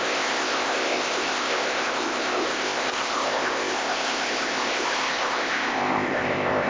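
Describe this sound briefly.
Jet engine noise on a carrier flight deck.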